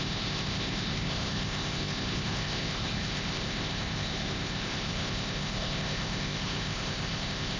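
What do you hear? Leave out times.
P-51 Mustang's V-12 piston engine running steadily at constant power, heard from inside the cockpit over a steady rush of air.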